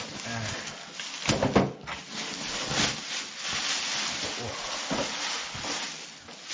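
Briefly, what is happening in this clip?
Thick black plastic bag rustling and crinkling as it is torn open and pulled off a cardboard box, with a few sharper crackles and knocks along the way.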